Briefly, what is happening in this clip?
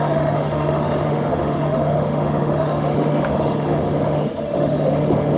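A riverboat's diesel engine running steadily.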